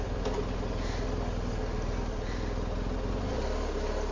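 BMW R1250GS motorcycle's boxer-twin engine running steadily, its low note shifting slightly about three and a half seconds in.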